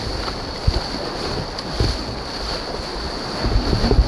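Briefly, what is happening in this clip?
Rushing whitewater churning around a slalom kayak's bow as the paddle blades dig in, with wind buffeting the camera microphone.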